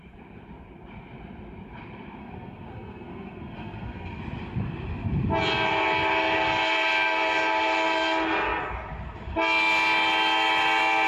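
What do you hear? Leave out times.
CSX double-stack freight train led by three GE AC4400CW diesel locomotives approaching, its rumble growing louder, while the lead locomotive's air horn sounds a chord in a series of long blasts with short breaks between them. After the horn stops, the locomotives' engines and the wheels of the container cars pass close by with a loud rumble and a clickety-clack.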